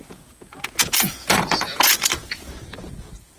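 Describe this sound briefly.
A suppressed .308 rifle fires a single 220-grain Sellier & Bellot subsonic round, one sharp shot with no supersonic crack.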